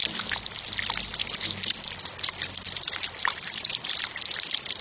Soundscapes > Nature
pluie ecoulement Gouttière Villy
Close up recording of a little water flow at the output of a downspout. Drizzle in the background. Mics : EM272.